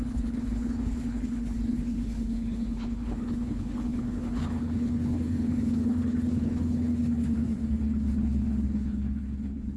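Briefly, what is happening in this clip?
Cars rolling by at low speed with their engines running.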